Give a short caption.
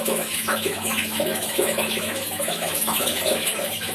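Water dripping and splashing in a dense, steady run of drops, without a break.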